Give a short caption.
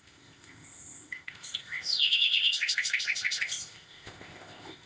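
A songbird singing.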